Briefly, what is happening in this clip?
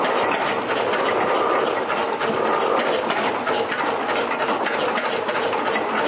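1910 Hornsby 2 hp single-cylinder hot-bulb engine running, a steady mechanical clatter of rapid clicks.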